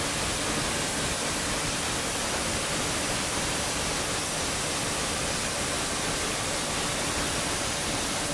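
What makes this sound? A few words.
welding arc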